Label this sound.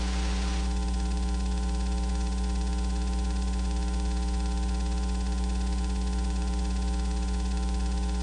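mains hum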